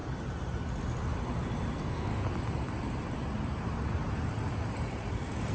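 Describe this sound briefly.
Steady low rumble of street traffic, cars passing and running without a break, with a few faint ticks scattered through it.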